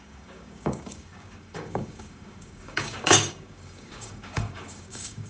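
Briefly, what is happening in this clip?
Metal cleaver chopping through a log of dough onto a wooden cutting board.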